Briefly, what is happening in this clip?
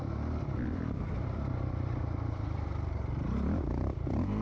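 An off-road motorcycle engine revving as the bike comes down the track.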